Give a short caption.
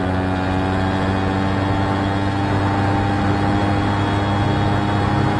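VeloSolex moped's small two-stroke engine running steadily under way.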